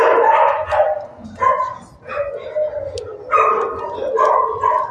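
Dogs barking in shelter kennels, about five barks spread through the stretch.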